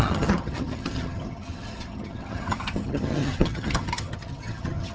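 Boat engine running with a steady low drone, a steady hum coming in about two seconds in, and scattered short knocks and clatters over it.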